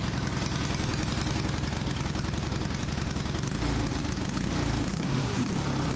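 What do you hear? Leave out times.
A go-kart's Predator small engine, built by DRE Horsepower, running steadily on the stand.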